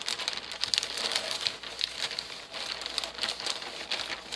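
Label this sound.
plastic bag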